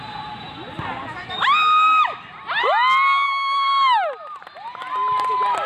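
Football spectators cheering, with a high voice close by letting out three long held yells, the middle one about a second and a half long and dropping in pitch as it ends.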